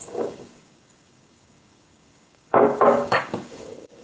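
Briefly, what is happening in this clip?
Plastic parts of a disassembled LED light bulb clicking and knocking together as they are handled and the driver module is pulled out of its housing.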